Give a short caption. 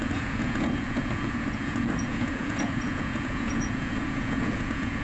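Electric train running steadily along the line, heard from inside the front of the train: a continuous rumble of wheels on rail with a faint steady whine and scattered light clicks.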